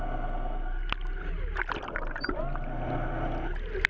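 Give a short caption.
Underwater sound picked up by a camera below the surface.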